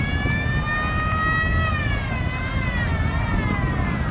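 A siren wailing: several held tones rise slowly for about two seconds and then fall, over a steady low engine rumble.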